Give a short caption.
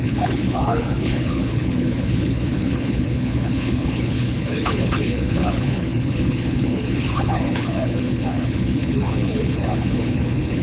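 Restaurant ambience around a teppanyaki griddle cooking steak and chicken: a steady low rumble and hiss, with faint, indistinct chatter of diners in the background.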